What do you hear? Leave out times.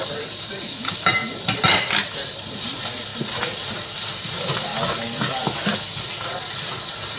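Chopped onion and garlic frying in a frying pan, a steady sizzle, while a wooden spoon stirs them and knocks against the pan now and then.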